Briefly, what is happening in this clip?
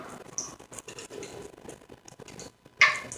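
Soft, irregular squishing and rustling of a hand pressing and flattening moist poha vada dough into a patty, in short bursts at uneven intervals.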